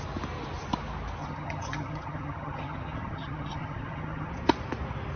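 Tennis racquet striking the ball on a serve, a sharp loud pop a little before the end, with a lighter knock of ball on racquet or court about a second in.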